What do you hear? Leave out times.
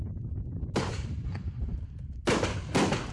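6-inch canister aerial firework shell bursting.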